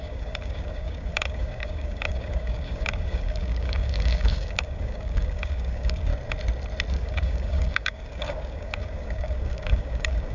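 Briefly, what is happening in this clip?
Wind rushing over the microphone and the rolling noise of a bicycle on the move, with scattered rattling clicks.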